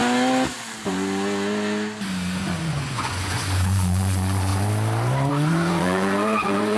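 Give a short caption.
Honda Civic Type R's four-cylinder engine driven hard, revving up and dropping back again and again through gear changes and corners, with tyre squeal.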